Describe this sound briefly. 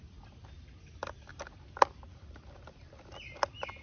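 Hard plastic parts of a toy dump truck being handled and fitted together with a screwdriver: scattered sharp clicks and knocks.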